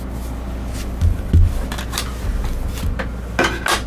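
Trading cards and a hard plastic graded-card slab being handled and set down on a desk mat: scattered light clicks and taps, a soft low thump about one and a half seconds in, and the loudest clicks near the end.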